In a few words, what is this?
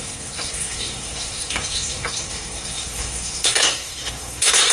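kitchen utensils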